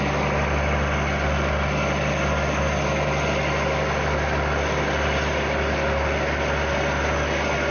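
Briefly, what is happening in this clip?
Caterpillar D6C crawler bulldozer's diesel engine running steadily under load as the blade shoves a large boulder.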